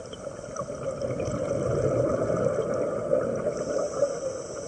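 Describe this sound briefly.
Scuba diver breathing through a regulator, heard underwater.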